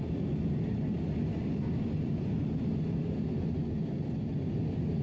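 Steady, deep cabin noise of an Airbus A320 in flight: jet engine and airflow rush heard from a seat beside the wing, even throughout with no change in pitch or level.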